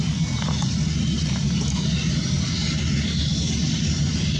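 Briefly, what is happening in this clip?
Airbus A320-family airliner's jet engines running at power as it rolls along the runway.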